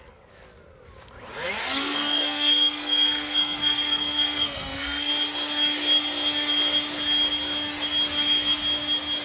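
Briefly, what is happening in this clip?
Hart 40V brushless turbo fan blower running flat out in turbo mode: a steady whine over rushing air.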